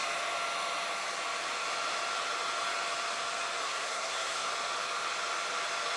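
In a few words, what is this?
hair dryer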